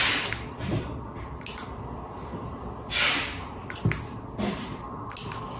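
A few sharp clicks from the remote fob's buttons and the relay receiver switching, with two short breathy hisses between them.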